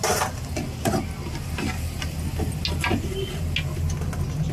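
Steel ladle clinking and scraping against a metal kadai and a steel plate as fried onion pakodi are lifted out of hot oil and tipped onto the plate: a handful of sharp, irregular clinks over a faint sizzle of the oil.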